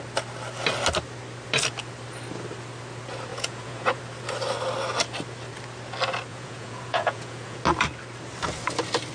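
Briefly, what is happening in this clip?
Hands handling a plastic scale ship model, with scattered clicks, taps and light scraping of fingers, masking tape and a metal tool against the hull and deck.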